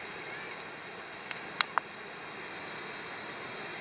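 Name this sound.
ocean waves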